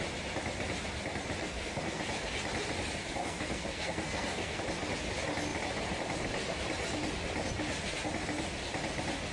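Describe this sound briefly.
Freight train of covered goods wagons rolling steadily past, wheels clattering over the rail joints in a continuous clickety-clack over a steady rumble.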